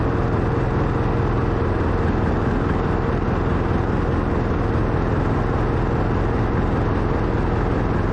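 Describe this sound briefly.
Miniature railway locomotive, a ride-on replica of a Class 91, running steadily along the track.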